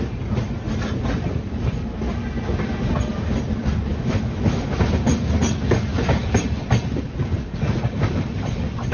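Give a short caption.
Passenger express coach rolling along the track: a steady low rumble of the wheels with frequent sharp clicks as they run over rail joints.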